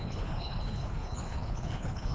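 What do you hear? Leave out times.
Birds chirping and trilling again and again over a steady low rumble of wind and road noise from a moving motorcycle.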